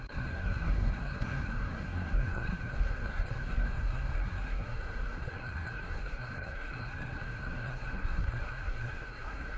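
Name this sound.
car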